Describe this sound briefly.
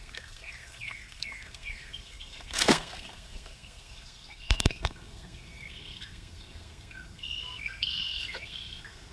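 Songbirds chirping and calling in short repeated phrases.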